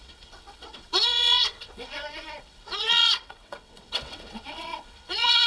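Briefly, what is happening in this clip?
Goat kid bleating repeatedly.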